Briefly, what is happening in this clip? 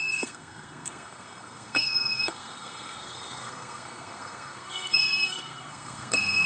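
Buzzer of a homemade voting-machine model sounding short, high beeps, one each time a vote button is pressed.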